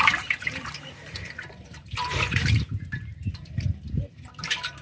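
Live fish thrashing in shallow water in an aluminium pot, splashing in three bursts: a loud one at the start, another about two seconds in, and a shorter one near the end.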